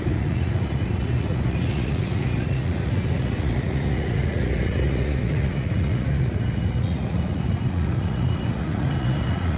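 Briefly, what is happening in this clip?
Street traffic of motorbikes and a car passing: a steady low rumble.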